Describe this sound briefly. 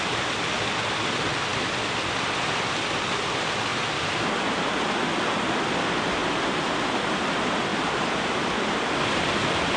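Rushing water of a small mountain waterfall cascading over rocks: a steady, even rush.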